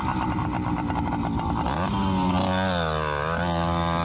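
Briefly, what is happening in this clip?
FM-80 two-stroke race engine with a mini expansion chamber, on a motorized bicycle under way.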